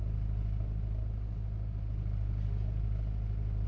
Maria-Theresialei, Antwerpen, Belgium - Walk to street works generator, Antwerp
This is a short walk to capture the low drones of a construction works generator that remains on all night, while the building is ongoing during the day. The audio file has a wide range of dynamics, with quieter walks at the start and finish, and the louder drones starting around the 1:30 mark.
Equipment: Sony PCM - D100 and a little bit of processing.
Vlaanderen, België / Belgique / Belgien, 20 September 2021, 19:30